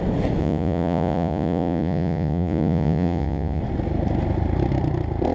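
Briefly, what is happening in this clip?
Motocross bike engine heard from the bike itself, muffled, revving up and falling back again and again as it is ridden around a dirt track, with clatter from the bike.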